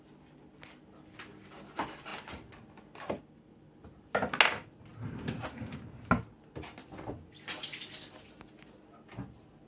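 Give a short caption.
Kitchen worktop clatter: scattered knocks of a knife on a wooden chopping board and of utensils, as kiwis are cut in half.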